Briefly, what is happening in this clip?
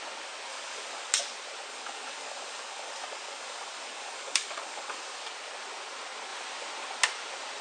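Steady hiss of running water.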